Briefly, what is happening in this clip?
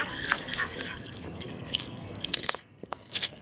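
Hands working in a bucket of bait: a string of sharp crunching and scraping sounds with short gaps between them.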